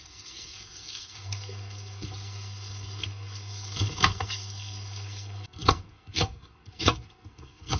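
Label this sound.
tap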